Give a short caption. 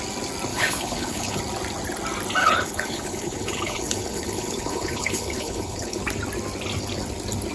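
Steady trickle of running water from a model nativity scene's water feature.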